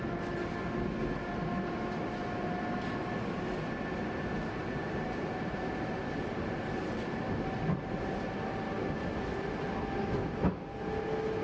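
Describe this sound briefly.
Inside a carriage of an ET2M electric train under way: the steady running noise of the wheels on the track, with the traction motors' whine rising slowly in pitch as the train gathers speed.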